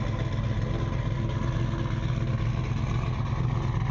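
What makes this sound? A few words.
truck engine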